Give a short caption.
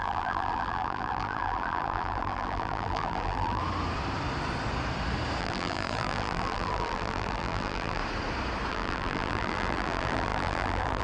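Peugeot 308 police cars' sirens, switching between a fast yelp and a slow wail that rises and falls.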